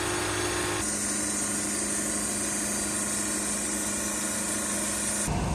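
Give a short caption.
Wood-Mizer LT70 portable band sawmill running steadily as it saws a log, engine and blade together.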